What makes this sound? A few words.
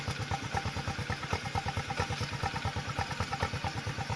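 motorcycle exhaust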